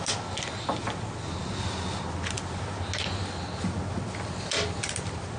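A few scattered light metallic clicks and taps of a hand tool working on the cast-iron thermostat housing as it is fastened to the engine, the sharpest click near the end.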